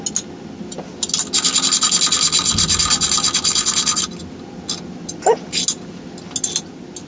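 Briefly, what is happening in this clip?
Small hand ratchet clicking, with light metal taps and scrapes, as Allen head screws are run down and snugged into the ignition coil conversion plates on an engine's cam covers.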